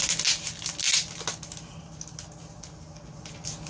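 Plastic comic-book bag crinkling and its tape tearing as it is opened, with two loud rustles in the first second or so, then softer handling.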